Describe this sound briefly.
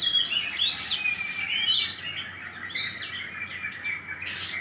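A dense chorus of many birds chirping at once: short, high, rapid calls overlapping throughout, with a few lower calls mixed in now and then.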